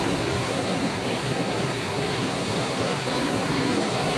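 Floodwater of a swollen river pouring in a fast, churning torrent over a breached road: a steady, loud rushing noise.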